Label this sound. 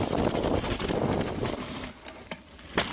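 bicycle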